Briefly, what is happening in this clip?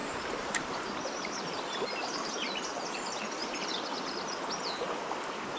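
A small river running high and fast after rain, its water rushing steadily. High chirps come and go over the rush throughout.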